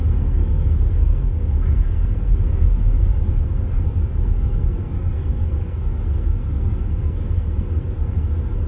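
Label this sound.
car interior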